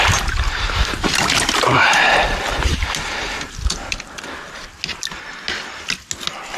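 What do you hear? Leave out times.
Shallow creek water splashing and sloshing as steel trap-setting tongs work the springs of a body-grip beaver trap, with scattered sharp metal clicks and scrapes.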